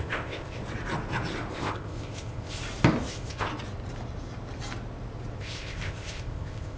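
Cardstock rustling and sliding on a cutting mat while a glued paper panel is handled, laid onto a card and rubbed down by hand. The scraping comes in short, soft strokes, with a sharp tap about midway and a louder swish near the end.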